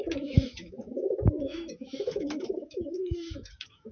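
Domestic pigeons cooing in a loft, several birds' low, wavering coos overlapping and fading near the end. A few short knocks come in between.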